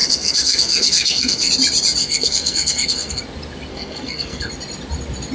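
Graphite pencil scratching on paper in rapid back-and-forth shading strokes for about three seconds. It then drops to a few light, scattered strokes.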